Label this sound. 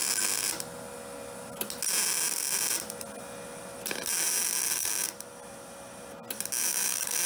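MIG welder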